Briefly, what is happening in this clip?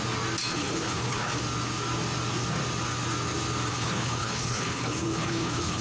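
Steady machine hum with a constant whine.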